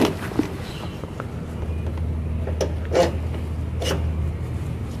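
Metal lawnmower carburetor and its linkage being handled and pushed onto the engine's intake by hand: a short rub at the start, then sharp clicks about three and four seconds in.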